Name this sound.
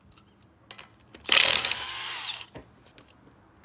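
impact wrench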